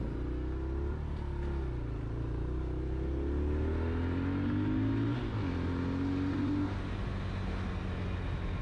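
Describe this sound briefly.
Motorcycle engine running as the bike is ridden along, its pitch climbing through the gears and stepping down at gear changes.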